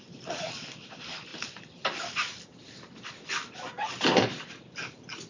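Scattered computer keyboard keystrokes, irregular clicks with one louder knock about two-thirds of the way through.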